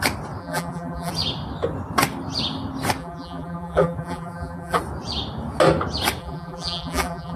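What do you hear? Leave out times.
Hand shears snipping long grass.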